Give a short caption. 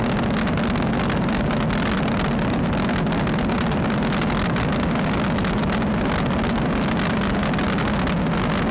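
Steady, loud wind rush and road noise picked up by a Tectectec Xpro 1 action camera mounted low on a road bike while riding at speed.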